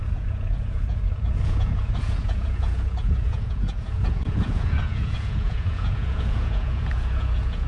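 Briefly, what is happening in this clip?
A 2022 Valtra T235 Active tractor's 7.4-litre six-cylinder diesel engine running steadily.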